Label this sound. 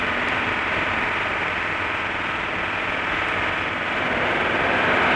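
rivet gun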